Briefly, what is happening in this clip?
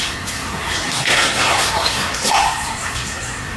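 Pool water splashing and sloshing in irregular bursts as a dog tries to get a soccer ball out of the water.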